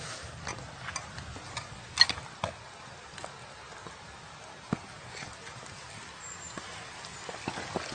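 Thin stream of water trickling from a water filter into a metal pot, with scattered small clicks and one sharp clink about two seconds in.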